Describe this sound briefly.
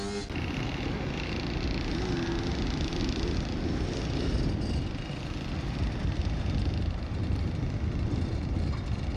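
Small dirt bike engines running as two young riders pass close by on a dirt track, the engine note wavering as they work the throttle.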